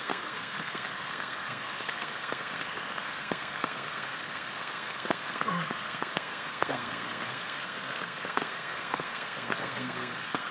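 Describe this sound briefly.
Steady outdoor hiss with scattered light ticks.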